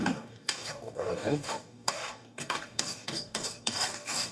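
A stainless steel ladle stirring and scraping through watery roast-chicken juices in a metal pot, with repeated sharp clinks of the ladle against the pot: the pan residue being deglazed with water for gravy.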